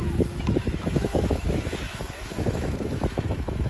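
Riding an electric bike under pedal assist: wind buffeting the microphone and a steady low rumble from the ride, with the hub motor's faint hum underneath.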